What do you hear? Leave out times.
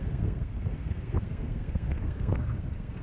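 Wind buffeting the microphone of a camera carried in flight on a tandem paramotor: a steady, loud, low rush of air noise.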